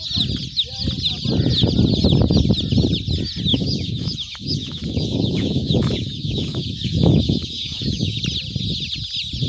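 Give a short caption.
Hundreds of newly hatched chicks peeping all at once: a dense, continuous mass of high, quickly falling chirps.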